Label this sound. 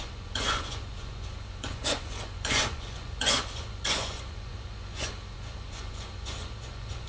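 palette knife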